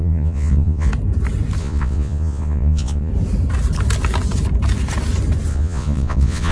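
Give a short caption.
Steady low rumble of a moving train, with the crinkle and rustle of magazine pages being handled and turned over it.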